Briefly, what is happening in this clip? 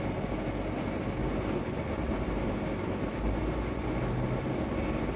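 Steady, even background hiss and hum with no distinct events.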